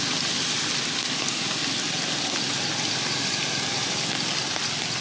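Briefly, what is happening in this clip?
Rain falling on forest leaves: a steady hiss with many scattered drops tapping throughout.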